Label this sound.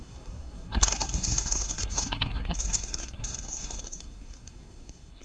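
nestling birds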